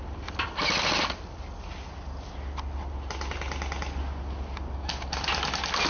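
Airsoft electric gun firing three full-auto bursts of rapid clicking: a short loud one about half a second in, a quieter one in the middle, and a longer loud one near the end.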